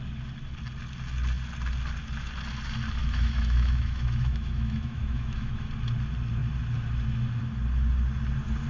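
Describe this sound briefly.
1986 Chevrolet Corvette's 5.7-litre V8 running as the car rolls off and drives slowly, heard from close by the front wheel with heavy low rumble and wind.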